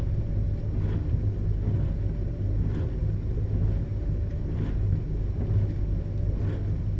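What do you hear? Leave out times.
Dishwasher running mid-cycle: a steady low hum from the pump motor under the wash of spraying water.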